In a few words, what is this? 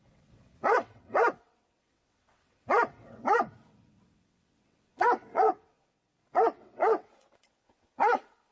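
coyote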